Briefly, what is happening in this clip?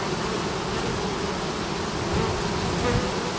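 Honeybees from freshly installed packages buzzing around the hive in a steady, even hum.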